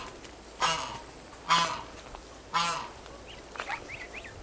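Domestic geese honking: four loud raspy honks about a second apart, followed by faint high chirps near the end.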